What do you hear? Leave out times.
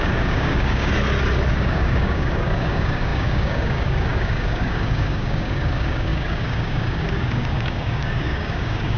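City street traffic: a steady hum of engines and tyres, with several vehicles passing close by.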